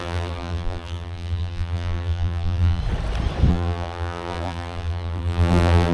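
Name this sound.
ocean waves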